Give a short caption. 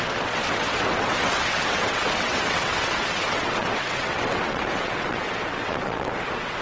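Loud, steady rush of airflow over the onboard camera's microphone on a Raptor FPV model plane in flight, mixed with the noise of its motor and propeller.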